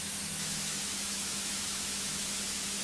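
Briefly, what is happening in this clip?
Single-engine light aircraft's piston engine running at taxi power, a steady hum under a strong even hiss.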